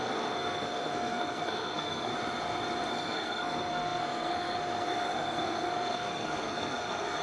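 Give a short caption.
Steady machine noise with a constant whine over a hiss, unchanging throughout.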